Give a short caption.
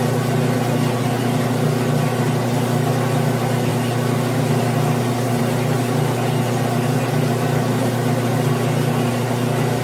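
Grizzly G9972Z bench lathe running at a steady speed with a low, even hum while its tool cuts a 6061 aluminum blank.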